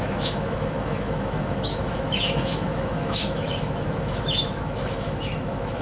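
Small birds chirping, short high calls scattered every half second or so, over a steady low hum.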